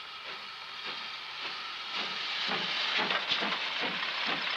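Great Western Railway steam locomotive hissing steam. From about halfway in, exhaust beats at about three a second grow louder as it works steam up the chimney.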